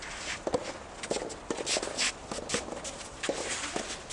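Soft tennis doubles rally: players' quick footsteps and shuffling on the court, with sharp, irregular knocks from racket strikes on the soft rubber ball.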